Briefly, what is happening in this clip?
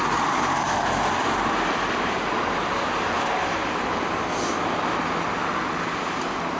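A car passing by on the road.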